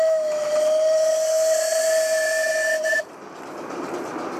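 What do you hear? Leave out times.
Miniature live-steam locomotive hauling a freight train, its running noise growing louder as it approaches.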